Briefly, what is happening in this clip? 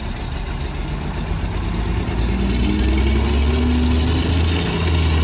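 Mack MR rear-loader garbage truck's diesel engine idling.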